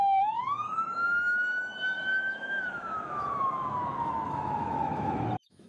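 Police car siren wailing: one tone dips, climbs over about two seconds, then slowly falls again, and cuts off suddenly near the end.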